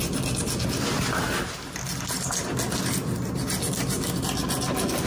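Fillet knife cutting along the backbone of a red snapper: a faint scraping with fine crackling ticks as the blade works against the bones.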